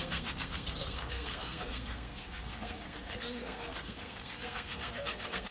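Steel-wool scrubber rubbed quickly back and forth over a washing machine tub's plastic mesh filter under running water: a fast scratchy scrubbing that cuts off abruptly near the end.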